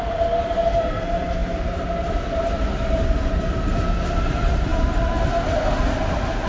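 Munich S-Bahn class 423 electric train running past the platform: the electric traction drive gives a steady whine over the low rumble and rattle of the wheels on the rails.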